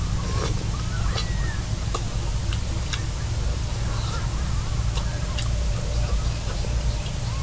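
Close-up chewing and eating of fried eel, heard as irregular sharp crunchy clicks a few times a second over a low steady hum.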